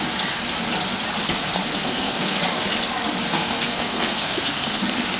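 A kitchen knife cutting duck breast meat on a plastic cutting board, with one light tap of the blade on the board about one and a half seconds in, over a steady background hiss.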